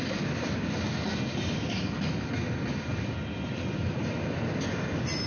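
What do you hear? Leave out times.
Union Pacific intermodal and auto rack freight cars rolling past with a steady rumble. Over it, high-pitched wheel squeal comes and goes in repeated bursts.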